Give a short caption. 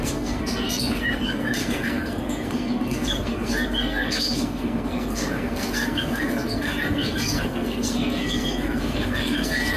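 Two people eating rice with their hands: fingers mixing rice and curry on the plates, chewing and many small wet mouth clicks, over a steady low hum.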